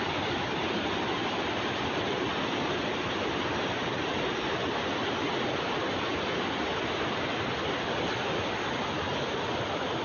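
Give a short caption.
Steady rushing of a shallow river pouring over rocky rapids.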